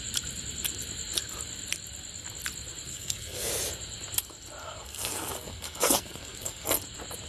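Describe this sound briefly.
Close-miked eating sounds: wet clicks and smacks of chewing a mouthful of fish curry and rice, and the sticky squelch of fingers mashing rice with curry, with a few louder squelches later on. A steady high-pitched tone sounds behind it.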